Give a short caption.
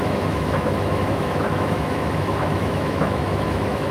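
Indesit IDC8T3 condenser tumble dryer running: a steady motor hum under the noise of the drum tumbling, with scattered light knocks.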